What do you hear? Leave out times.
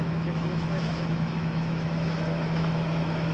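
Hitachi 350 demolition excavator's Isuzu six-cylinder diesel running with a steady hum while its hydraulic sorting grab works.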